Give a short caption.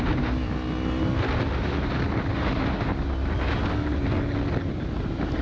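Motorcycle engine running at low road speed.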